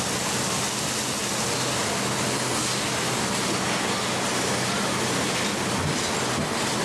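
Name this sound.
assembly line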